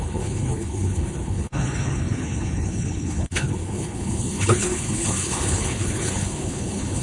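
Kulchas sizzling on a large flat griddle, over a steady low rumble of street noise. The sound cuts out briefly twice, about one and a half and three seconds in.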